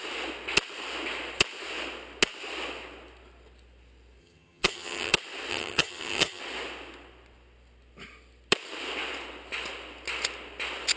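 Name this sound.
pistol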